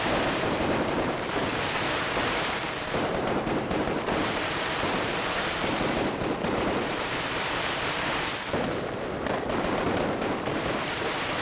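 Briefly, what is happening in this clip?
Ground-launched fireworks going off at close range: a dense, continuous crackle of shots and bursts.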